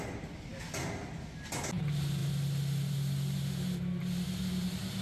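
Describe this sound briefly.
Machinery running on a concrete pour.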